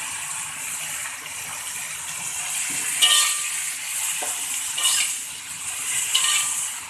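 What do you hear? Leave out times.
A metal spatula scraping and clinking against a wok over the steady sizzle of green chillies and dried anchovies frying in oil.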